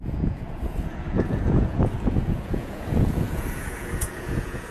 Sound effects > Vehicles
A bus passes by
bus, bus-stop, Passing